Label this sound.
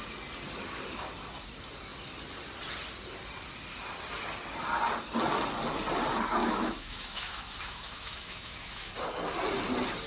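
hose spray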